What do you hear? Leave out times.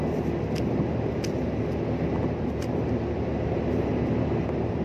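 Loud, steady low rumble of a large ship's machinery, with scattered light taps as a freshly caught fish flaps on the steel deck.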